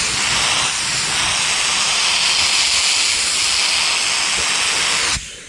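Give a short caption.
Paint spray gun hissing steadily as it sprays Spanish gold candy paint.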